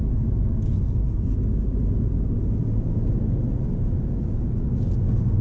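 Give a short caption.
Inside the cabin of a 2013 Volkswagen Passat 2.0 TDI, a four-cylinder turbodiesel, cruising at a steady speed. The engine drone and tyre and road rumble stay even throughout.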